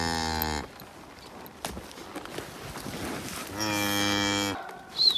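Range cattle mooing: two long calls, each about a second long and held at a steady pitch, the second about three and a half seconds in.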